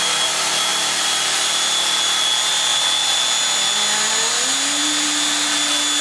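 Electric knife running steadily with a high, even whine as its blades saw through thick upholstery foam.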